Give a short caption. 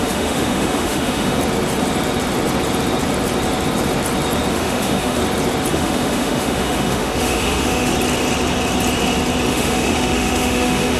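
Face milling cutter on a large milling machine cutting a thick steel plate.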